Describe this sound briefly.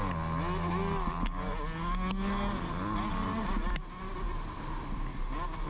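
Motocross dirt bike engine revving hard and easing off again and again, its pitch climbing and dropping as the rider works the throttle and gears around the track, with wind rush on a helmet-mounted microphone.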